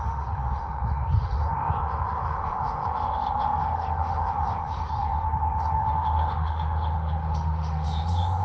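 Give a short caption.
Wild birds chirping in short repeated phrases over a steady background hum.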